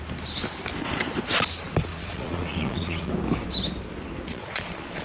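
A few sharp clicks and taps from a handheld phone being carried and moved about while walking, over a faint outdoor background.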